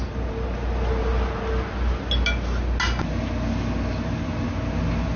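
Glass clinking against a stainless steel cooking pot: a faint clink about two seconds in and one sharp clink just after, over a low steady hum.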